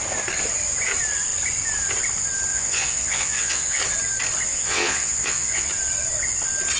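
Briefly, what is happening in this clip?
Long-poled harvesting sickle cutting oil palm fronds and bunches: irregular sharp knocks, scrapes and rustling crashes.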